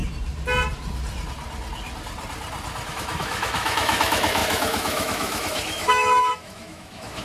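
Vehicle horn sounding twice in street traffic, a short toot about a second in and a longer blast near six seconds, over the steady rumble of engines and road noise heard from inside a car.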